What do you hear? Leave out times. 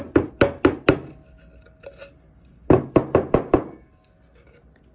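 A wooden craft board being knocked sharply to shake off loose glitter.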